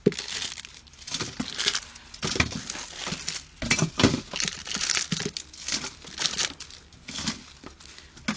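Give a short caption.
Cosmetic products being handled and rearranged: a plastic bag crinkling, with irregular light knocks and taps as bottles, tubes and small boxes are picked up and set down.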